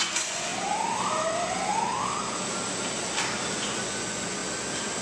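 Metal squeaking as the ladder cart's telescoping tow bar is slid out: three rising squeals about a second long each, with a few sharp clicks.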